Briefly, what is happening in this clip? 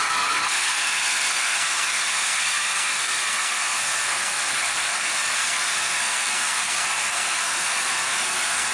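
High-pressure breathing air hissing steadily out of the opened fill valve as the cascade system's fill line bleeds down toward zero pressure.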